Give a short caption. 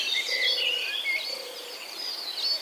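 Birds chirping and calling over a steady, high cricket-like insect trill.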